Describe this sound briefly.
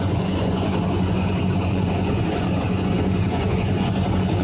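Cessna 172's piston engine and propeller droning at a steady pitch, heard from inside the cockpit, with a hiss of air over it.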